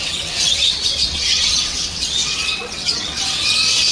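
Many birds chirping and twittering together in a dense, steady chorus. A few thin whistled notes come in during the second half.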